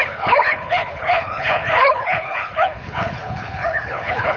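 A large pack of hunting dogs barking and yelping at once, many short calls overlapping several times a second.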